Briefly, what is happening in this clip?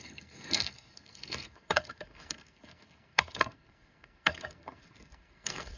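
Beach pebbles crunching and clattering as someone moves about on shingle and handles gear on the stones, with several sharp clacks standing out.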